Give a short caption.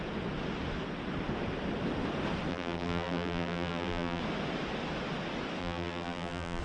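Steady wash of small waves breaking on a flat, rocky beach, swelling and easing slightly.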